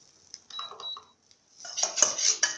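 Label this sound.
pan stirring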